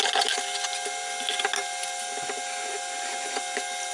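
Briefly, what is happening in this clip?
Thin plywood panels knocking and clattering on a wooden workbench as they are handled and fitted together, over a steady hum.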